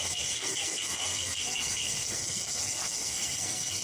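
Night insects chirping in a steady chorus, a high pulsing trill repeating a few times a second.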